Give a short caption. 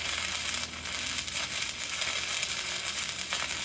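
Stick (SMAW) welding arc crackling steadily as a vertical-up bead is run, on a 6010 electrode at about 85 amps.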